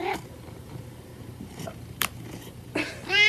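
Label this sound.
cat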